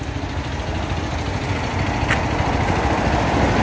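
Street traffic: a motor vehicle's engine running nearby, a steady rumble that grows gradually louder.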